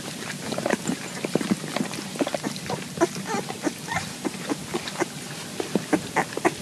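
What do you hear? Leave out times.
Two-week-old Bouvier puppies squeaking and whimpering as they crowd against their mother, with many small clicks.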